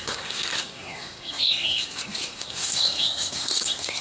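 A few short bird chirps from the trees, with scattered sharp clicks and crackles.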